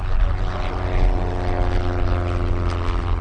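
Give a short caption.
Reims Cessna F150K's four-cylinder Continental O-200 engine and propeller at takeoff power as the plane lifts off and climbs away, the engine note sinking slightly in pitch as it passes.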